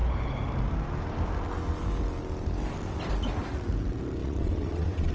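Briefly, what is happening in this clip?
Motorcycle engine revving and accelerating hard.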